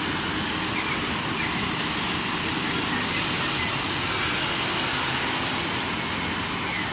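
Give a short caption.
Steady outdoor background noise, a constant even rush with no clear single source, with a few faint short chirps.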